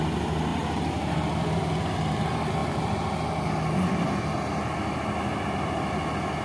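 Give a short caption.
Combine harvester's diesel engine running steadily as the machine drives across the wheat field, a continuous low mechanical hum.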